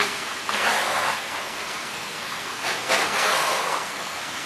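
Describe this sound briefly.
Water rushing and bubbling steadily in an aerated live-fish holding tank.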